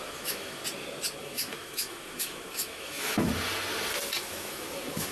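Potatoes being peeled by hand: a steady run of short scraping strokes, about two and a half a second. The strokes stop after about three seconds, followed by a heavier thump and a single sharp click a second later.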